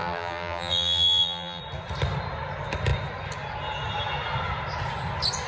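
Volleyballs knocking sharply a few times, about one and a half to three seconds in, over the echoing chatter and hubbub of a large sports hall. A short high squeak or whistle sounds about half a second in.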